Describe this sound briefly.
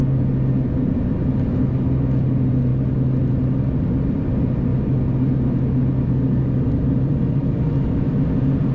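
Cabin drone of a BAe Jetstream 41's Garrett TPE331 turboprops and propellers at approach power on final approach and landing.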